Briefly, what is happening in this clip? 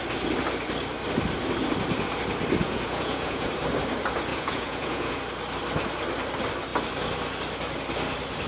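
Miniature railway carriage running along 15-inch gauge track.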